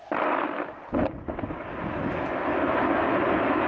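Dynamite blasting at a hillside mine: a sudden loud bang, a second sharp bang about a second later, then a noise that swells and holds toward the end.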